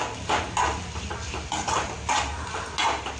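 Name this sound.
stirring spoon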